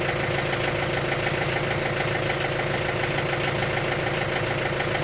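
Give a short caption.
John Deere 110 backhoe loader's diesel engine idling steadily.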